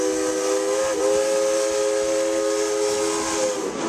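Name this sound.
steam locomotive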